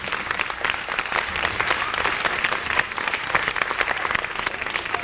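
Audience applauding: many hands clapping at once, dense and steady.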